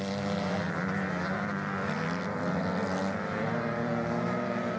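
Engines of several off-road motorcycles running hard as they race, their notes rising and falling as riders change speed.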